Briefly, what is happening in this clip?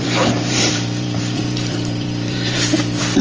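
Steady low electrical hum, with a few brief rustles and clicks as oily disposable gloves are pulled off the hands.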